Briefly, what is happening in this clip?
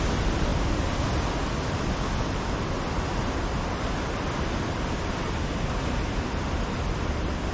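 Ocean surf breaking along a rocky shore.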